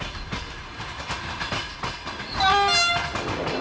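Passenger train running on the rails, heard from inside the carriage: a steady rumble with wheel clicks over the rail joints. About two-thirds of the way in, a train horn sounds for under a second, its pitch stepping slightly lower partway through.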